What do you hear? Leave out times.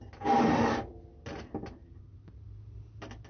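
The rusty cast-iron base of a 1930s Cooper Stewart Rain King sprinkler scraping and knocking on a wooden tabletop as it is handled and turned.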